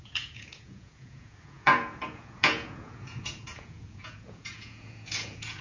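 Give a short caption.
Plastic Lego bricks clicking and clattering against a glass tabletop as they are handled and set down.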